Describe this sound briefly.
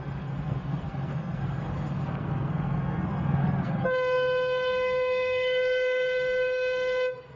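EMD WDP-4D diesel locomotives: one engine running louder as it approaches.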